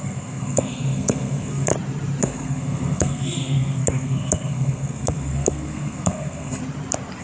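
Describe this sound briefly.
Fingertip taps on a phone touchscreen: about fifteen sharp, irregularly spaced clicks, each tap dotting a white star with the brush.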